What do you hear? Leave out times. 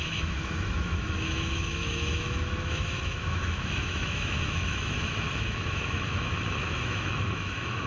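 Motorcycle on the move at speed, most likely the Suzuki Bandit 1250S's inline-four: a steady rush of wind on the microphone over the engine's low drone.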